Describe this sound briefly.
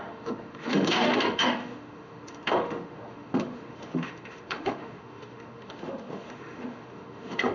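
Irregular metal clunks, knocks and scrapes as an automotive AC compressor is handled and worked into position on its engine mount.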